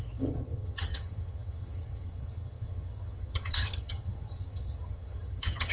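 Metal spoon clicking against a small ceramic bowl while spooning out salad dressing: one click about a second in, then two quick flurries of clicks, around the middle and near the end, over a faint steady low hum.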